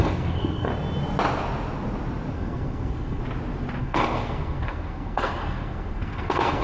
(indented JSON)
{
  "title": "Ridgewood, Queens - 4th of Juy Celebration in Ridgewood, Queens",
  "date": "2017-07-04 21:00:00",
  "description": "This recording is a soundwalk around the Ridgewood, Queens neighbourhood during the celebration of the 4th of July 2017. Lots of families gathered in the streets having barbecues and throwing fireworks. In each corner of the neighboorhood hundreds of small fireworks were bursting just above our heads. Ridgewood sounded like a war zone if it were not for the laughing and enthusiasm of everyone celebrating.\nRecorded with Zoom H6\nCarlo Patrão",
  "latitude": "40.70",
  "longitude": "-73.91",
  "altitude": "27",
  "timezone": "America/New_York"
}